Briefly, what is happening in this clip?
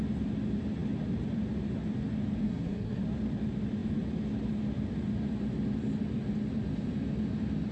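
Steady jet airliner cabin noise in flight: the turbofan engines and rushing air give an even drone with a constant low hum.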